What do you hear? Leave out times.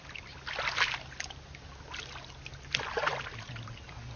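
Hands churning and splashing in shallow muddy water, in irregular bursts, while groping in the mud for catfish.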